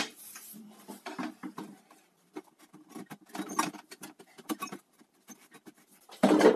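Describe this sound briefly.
Knocks, clicks and scraping as a circular saw is handled and set in place on a board.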